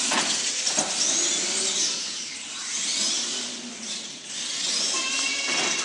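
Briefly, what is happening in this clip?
Radio-controlled monster trucks racing: their motors give a high whine that rises and falls in pitch as the throttle opens and closes. Several sharp knocks sound as trucks land or hit obstacles.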